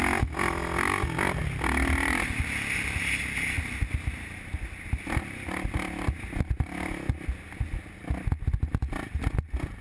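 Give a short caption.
Honda TRX450R quad's single-cylinder four-stroke engine running hard, its pitch rising and falling repeatedly as the throttle is worked through the gears at speed. Heavy wind rumble and jolts on the onboard microphone come through underneath.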